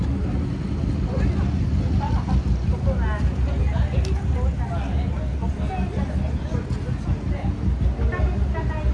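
Night street ambience: a steady low rumble of city traffic, with passers-by talking in snatches over it.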